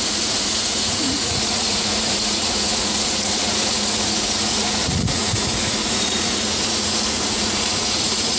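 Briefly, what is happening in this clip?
Minced-meat kebab patties sizzling steadily on a hot ridged grill, the raw ones searing on their first side.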